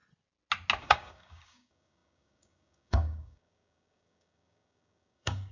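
A metal taiyaki mold knocking and clicking against a gas stove's grate as it is handled: a quick run of three sharp clicks about half a second in, then two single knocks with a dull thud, one about halfway and one near the end.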